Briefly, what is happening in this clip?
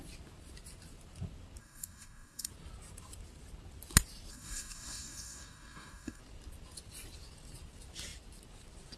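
Thin metal double-pointed knitting needles clicking and tapping against each other as stitches are knitted, in faint, irregular ticks.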